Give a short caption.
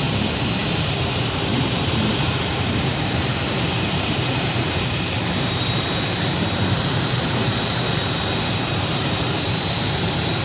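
Aircraft turbine engine running steadily and loud, a high whine over a dull rumble.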